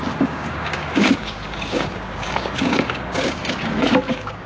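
Irregular knocks and scrapes of a heavy metal safe being hauled out of the water on a magnet-fishing rope.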